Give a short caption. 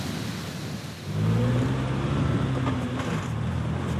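Rumbling thunder with a steady rain-like hiss.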